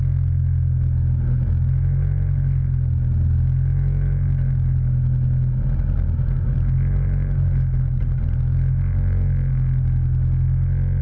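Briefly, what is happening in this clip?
A vehicle's engine running at a steady speed, a constant low drone that neither rises nor falls.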